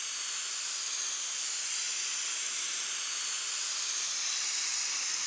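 Paint spray gun hissing steadily as it sprays paint.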